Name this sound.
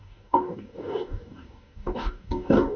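spoon and pot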